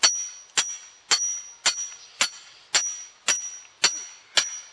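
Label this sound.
hammer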